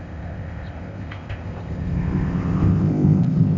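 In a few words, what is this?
traffic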